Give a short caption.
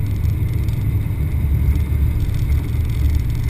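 Low, steady engine rumble of an off-road vehicle driving slowly over a dirt lot, heard from on board.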